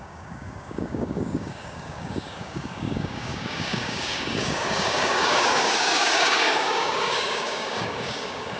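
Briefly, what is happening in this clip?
Whine of a jet aircraft's engine flying overhead.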